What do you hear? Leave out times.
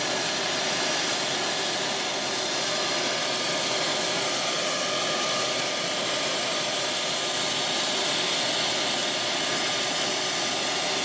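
F-16C Fighting Falcon's General Electric F110 turbofan running at ground idle: a steady rushing roar with a high turbine whine.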